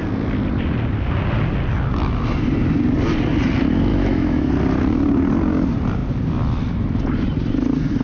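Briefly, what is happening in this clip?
2014 Yamaha YZ450F's four-stroke single-cylinder engine under racing load, heard close up from the bike.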